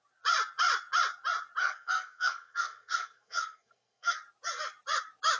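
Crow cawing rapidly, about three harsh caws a second: a run of about ten, a brief pause, then five more.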